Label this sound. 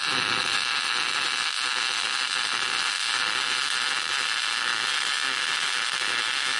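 welding arc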